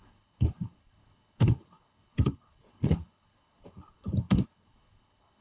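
Scattered sharp clicks at a computer, about six over several seconds, two of them in quick succession a little past the middle.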